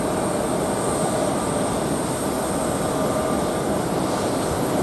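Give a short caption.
Airbus A350's Rolls-Royce Trent XWB turbofans through approach, touchdown and landing rollout: a steady jet noise with a whining tone held at one pitch.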